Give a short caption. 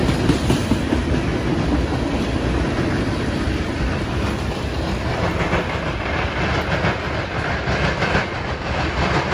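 Freight train of tank cars rolling past: a steady rumble of steel wheels on the rails with clickety-clack over the rail joints.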